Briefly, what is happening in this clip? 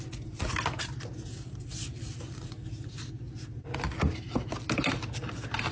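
Unboxing of an iPod touch: plastic wrap and cardboard rustling and scratching, with scattered sharp clicks and taps as the box, the plastic-wrapped iPod and the plastic earbuds case are handled.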